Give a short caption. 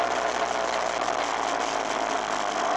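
Suzuki RMX250S 250cc single-cylinder two-stroke dirt bike engine running while under way.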